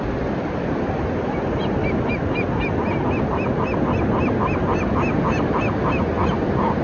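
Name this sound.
seagull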